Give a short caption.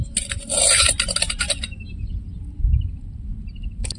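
Knife scraping a piece of snakehead fish.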